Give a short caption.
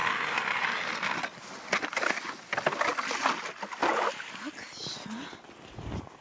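Hand ice auger drilling into lake ice.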